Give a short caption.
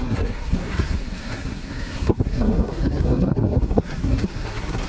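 Mountain bike descending a dirt and rock trail at speed: wind buffeting the microphone, tyres rolling over dirt and stones, and frequent short clatters as the bike goes over bumps.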